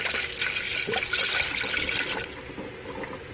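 Engine coolant poured into a radiator filler funnel, splashing and gurgling as the radiator fills. The pour stops about two and a half seconds in, leaving quieter bubbling as air rises out of the cooling system through the coolant in the funnel.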